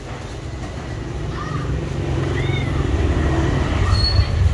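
Low rumble of a passing vehicle, growing steadily louder, with three short high squeals over it.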